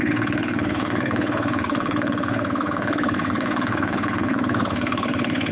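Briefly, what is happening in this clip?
Small fishing boat's motor running steadily, with a steady hiss over it.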